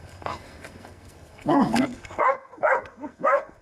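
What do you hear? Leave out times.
Puppies barking and yapping while play-fighting.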